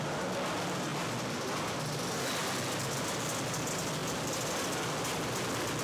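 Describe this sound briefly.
Engines of several small winged dirt-track sprint cars running together on the track, loud and steady.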